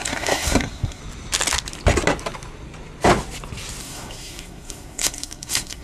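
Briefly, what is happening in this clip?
Sealed cardboard box of football trading cards being torn open, with crinkling wrapping and sharp cardboard rips.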